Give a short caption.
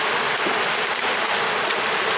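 Honeybees buzzing steadily from an open hive, a full colony on the frames, with a few short clicks scattered through.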